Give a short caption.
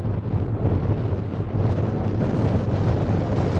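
Four Zenoah 22cc two-stroke petrol engines of a large scale model biplane running steadily in flight as it passes overhead, with wind buffeting the microphone.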